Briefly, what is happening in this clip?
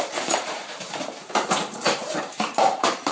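Dog tearing at and batting an empty cardboard box on a tiled floor.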